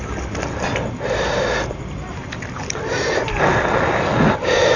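Bare hands kneading rice and pork curry in a wooden bowl: wet squishing in bursts of about a second each.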